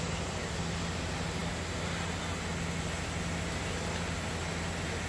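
Fire engines running steadily, a low engine drone under a constant hiss.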